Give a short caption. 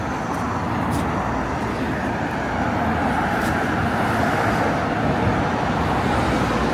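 City street traffic: steady road noise from passing cars, growing gradually louder.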